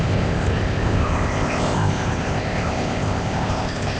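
Traffic on a wet city street: cars and a motorcycle passing with tyre hiss and engine noise, over the chatter of a crowd on the pavement.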